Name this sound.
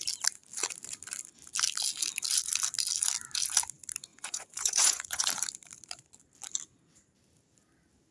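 plastic wrapper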